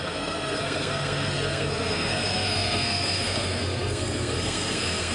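Passenger train rolling past, a locomotive followed by its coaches: a steady, loud rumble of wheels on the rails, with a thin high whine running through it.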